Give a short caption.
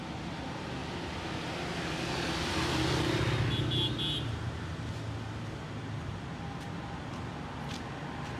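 Road traffic on the adjacent street: a steady low engine hum.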